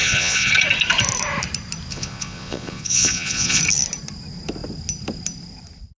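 Fishing reel clicking and whirring as a hooked bass is played. It fades to scattered clicks over the last couple of seconds.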